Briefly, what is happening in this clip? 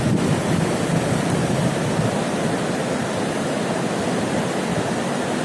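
Steady rushing noise of the Guadalquivir in flood, its swollen water pouring past.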